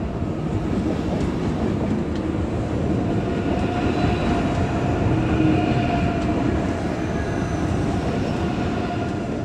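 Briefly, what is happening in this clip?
ICE 3 high-speed electric train moving past on the platform track.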